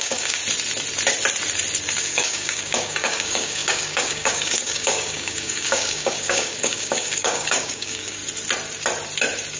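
Curry leaves and crushed garlic frying in a little hot oil in a stainless-steel kadai, sizzling steadily, while a steel spatula stirs them and clinks and scrapes against the pan in irregular sharp taps.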